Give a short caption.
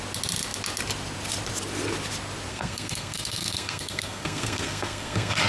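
Paper handling on a spiral-bound planner: pages and sticker sheets rustling and scraping in short bursts, with light clicks in between, as the planner is turned round and stickers are worked on. A faint steady hum sits under it.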